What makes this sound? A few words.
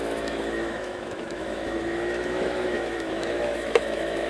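vehicle engine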